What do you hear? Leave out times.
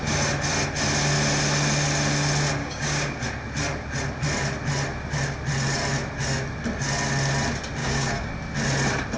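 Heavy truck engine running hard.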